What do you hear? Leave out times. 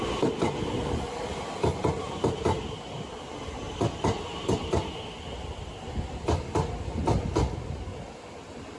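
Class 345 electric train running past at close range: a steady rumble with its wheels clicking over rail joints in quick pairs, over and over.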